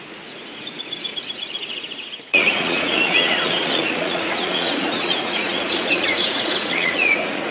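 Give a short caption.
Countryside ambience.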